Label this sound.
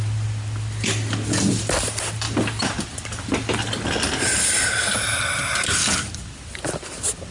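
electrical hum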